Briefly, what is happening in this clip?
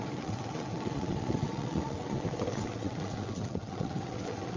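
Motorcycle engine running steadily while the bike rides slowly along a rough dirt trail, with a few light clicks and knocks over the engine note.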